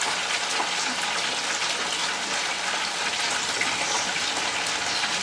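Chicken wings frying in hot oil: a steady crackling sizzle with faint scattered pops.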